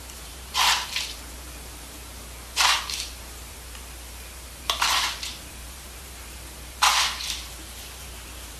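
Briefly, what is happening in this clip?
Crushed Ritz cracker crumbs being pinched from a plastic bowl and sprinkled by hand over a casserole.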